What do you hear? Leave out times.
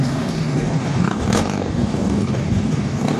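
Cruiser motorcycle with a flame-throwing exhaust running hard at high revs.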